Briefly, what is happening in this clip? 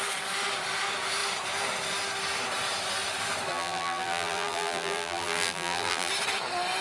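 Car doing a pre-race burnout, rear tyres spinning and squealing.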